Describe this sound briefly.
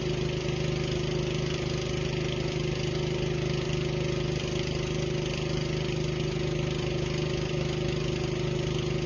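Small engine running steadily at a constant speed, with no change in pitch or load.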